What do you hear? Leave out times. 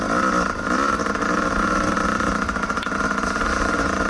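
Kawasaki KDX220's two-stroke single-cylinder engine running at speed on a dirt trail, rising and falling with the throttle.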